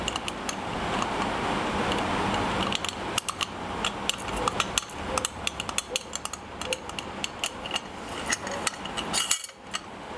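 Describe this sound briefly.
Small metal parts and hand tools clinking, clicking and rattling as router-fence hardware is fitted by hand on a router table, over a steady background hum.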